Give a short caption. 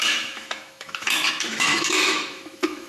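Metal serving spoon and dishes clinking and scraping in irregular clatters as food is dished out onto a plate.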